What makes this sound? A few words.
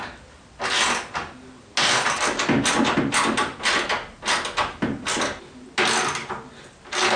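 workbench handling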